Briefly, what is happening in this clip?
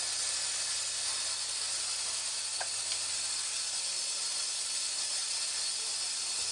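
Prefilled-syringe filling machine running.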